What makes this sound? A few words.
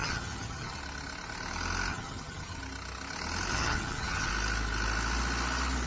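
diesel engine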